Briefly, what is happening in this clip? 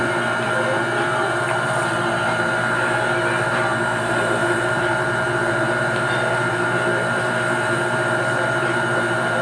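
Steady background hum with several constant tones, unchanging throughout.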